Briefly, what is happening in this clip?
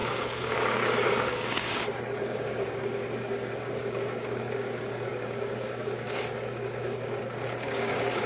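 Small lapidary saw's blade cutting into a quartz crystal: a steady motor hum under a grinding noise with a bright high edge.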